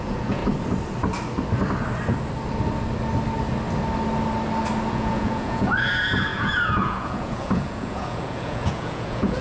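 Intamin steel roller coaster train rolling slowly along the track as the ride comes to an end, with a steady rumble and scattered knocks and rattles. A steady hum runs under it and stops about five and a half seconds in.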